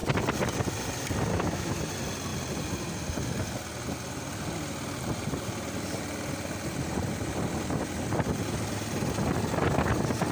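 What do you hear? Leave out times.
Small motorcycle engine running while riding along a paved road.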